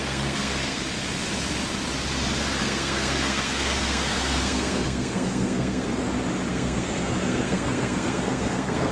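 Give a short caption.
Four-engine C-130 Hercules turboprops running as the aircraft taxis: a steady roar over a low hum.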